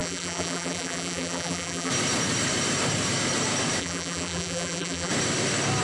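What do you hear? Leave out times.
Liberty ship's triple-expansion reciprocating steam engine running steadily under way, heard in the engine room as a dense, even mechanical noise with thin steady high whines on top.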